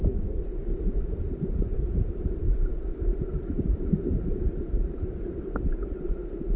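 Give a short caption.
Rushing river water heard through a camera held underwater: a muffled, steady low rumble full of crackles and small knocks.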